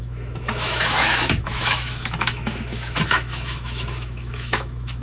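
Sliding-blade paper trimmer cutting through folded scrapbook paper: a short swish about a second in, lasting about half a second. Light paper handling and a few small taps follow.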